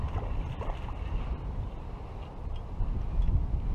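Wind buffeting the action-camera microphone: a rumbling low roar that grows louder in gusts toward the end, with a few faint handling noises as a small bass is reeled in and taken in hand.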